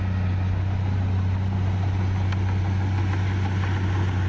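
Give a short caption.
Crawler bulldozer's diesel engine running steadily and loudly.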